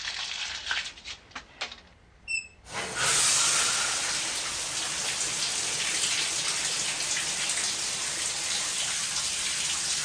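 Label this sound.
shower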